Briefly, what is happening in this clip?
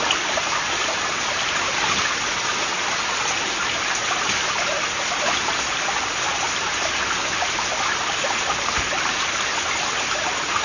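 Steady, unbroken sound of running water, like a small stream.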